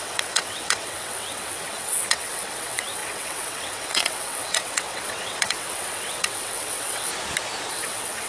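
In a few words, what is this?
outdoor ambience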